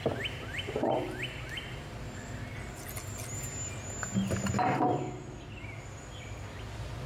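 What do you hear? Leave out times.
Cream and maple syrup poured into a glass mixing bowl, with several clinks and knocks against the glass, over a steady low hum.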